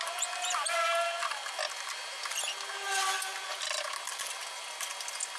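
Light clicks and taps of hands taking apart an LG 22LN400 LED TV panel, handling its circuit board, cables and frame, with a sharper cluster of knocks about four seconds in. Faint held tones sound in the background.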